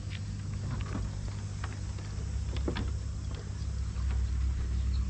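Steady low mechanical hum that grows a little louder near the end, with a few light clicks over it.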